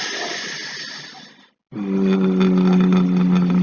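A man's breathy exhale fading out over the first second and a half, then a long held hesitation sound, "uh", that lasts about two seconds.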